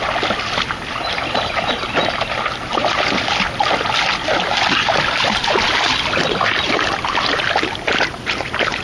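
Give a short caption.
A Weimaraner lapping river water.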